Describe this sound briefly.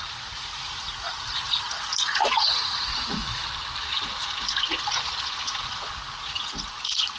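Canoe paddling on a calm river: water dripping and trickling in irregular small splashes, with scattered short bird chirps and calls.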